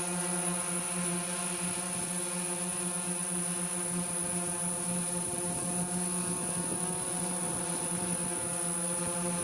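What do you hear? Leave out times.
Camera drone's motors and propellers buzzing steadily, a hum held at one pitch with many overtones and a thin high whine above it.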